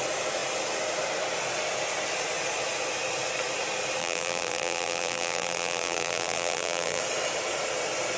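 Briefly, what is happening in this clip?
A fan-driven electric motor, like a blower or vacuum, running steadily as a loud rushing hiss with a constant hum.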